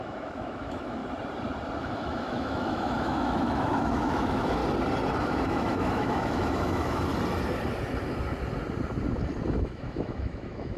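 Charleroi light-metro tram running past on its tracks: a rumble of wheels on rail that swells as it approaches, peaks as it goes by, then fades away. A single knock near the end, with wind on the microphone.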